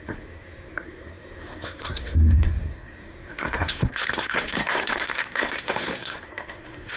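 Steel hot-air-gun nozzles clinking together inside a plastic zip bag as the bag is opened and handled: a fast run of clinks and crinkles from about three and a half seconds in, with a sharp knock near four seconds. A short low hum comes shortly before.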